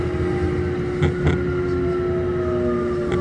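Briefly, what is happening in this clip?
Kintetsu 1201 series electric train running, heard from on board: a low rumble with scattered clicks from the wheels on the track, and motor whine falling slowly in pitch as the train slows for the next station.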